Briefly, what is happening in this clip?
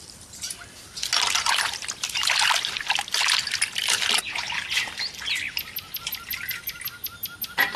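Small birds chirping and trilling on and off.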